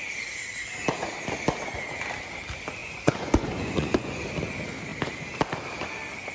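Consumer fireworks going off in quick, irregular succession: sharp bangs and cracks of bursting rockets and firecrackers, thickest about two and a half to three and a half seconds in. A steady high-pitched whine runs beneath them.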